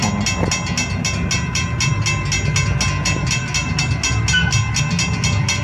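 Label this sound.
crossing bell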